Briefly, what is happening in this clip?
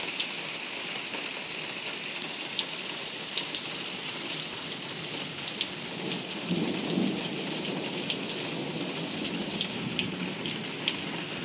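Heavy rain pouring down in a steady hiss.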